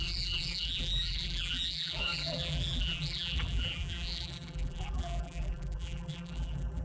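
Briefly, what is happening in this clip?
Birds chirping.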